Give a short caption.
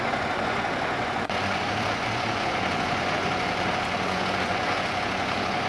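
A large truck engine idling steadily, with a low, even clatter.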